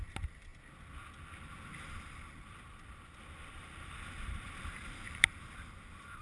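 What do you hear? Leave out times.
Santa Cruz V10 downhill mountain bike riding down a rough dirt trail.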